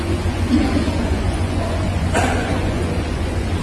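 Steady hiss with a continuous low hum, and one brief knock about two and a half seconds in.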